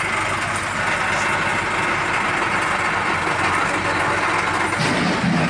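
An engine idling steadily, with a sharp knock about four and a half seconds in.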